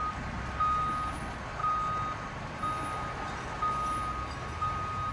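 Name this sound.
backup alarm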